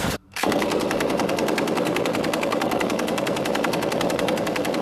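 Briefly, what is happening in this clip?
Fully automatic gunfire in three long runs of rapid shots, each cut off abruptly. The first comes from an AK-pattern rifle and sounds thinner.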